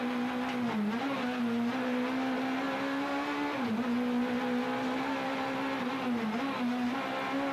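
Rally car engine heard from inside the cockpit, held at high revs and running at a steady pitch, with three brief dips in revs that recover at once.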